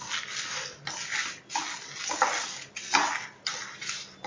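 A wooden spatula stirring dry toor dal and horse gram round a pan, the lentils rustling and scraping in a swish roughly every half second as they dry-roast without oil.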